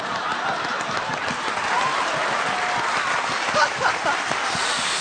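Studio audience applauding with laughter and scattered cheering voices, starting abruptly.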